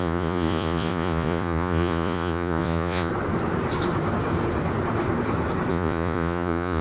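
Graphite pencil scratching on drawing paper in quick, short shading strokes: a dense run for the first couple of seconds, then sparser strokes.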